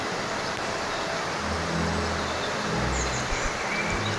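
Steady outdoor noise, with a few faint high bird chirps about a second in and again near three seconds. Low notes come and go underneath.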